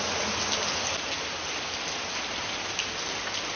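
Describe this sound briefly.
Rain falling steadily onto puddled ground and garden leaves, a dense even patter.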